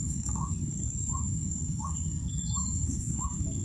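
A bird repeating a short rising note about every two-thirds of a second, over a steady low rumble and a thin, high, steady whine.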